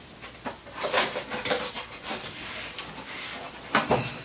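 Cardboard box being opened by hand: irregular scrapes and rustles of the flaps, with a louder knock about four seconds in.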